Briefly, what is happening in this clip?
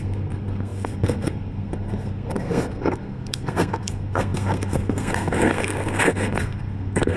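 Steel scissors snipping and cutting through the packing tape and cardboard of a parcel.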